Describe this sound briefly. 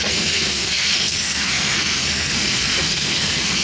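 Water spraying from a handheld shower head onto a top-loading washing machine's removed stainless steel wash tub and plastic tub base, a steady hiss and splatter as the grime is rinsed off.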